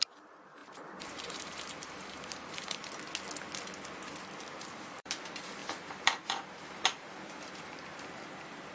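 Plastic packaging crinkling and rustling as it is handled, in many small crackles, then a few sharper clicks and knocks of the packaging and box about six and a half seconds in, over a steady background hiss.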